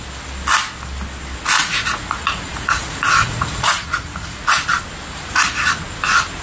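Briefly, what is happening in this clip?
Kitchen knife chopping lemongrass stalks on a bamboo cutting board.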